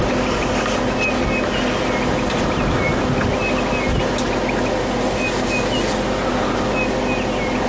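Small birds chirping, short high notes repeating every fraction of a second, over a steady low hum and a few soft knocks.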